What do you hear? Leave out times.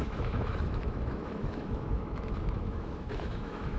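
Wind buffeting the camera microphone and tyre noise on gravel while riding an electric unicycle, with a faint thin steady whine over the rushing noise.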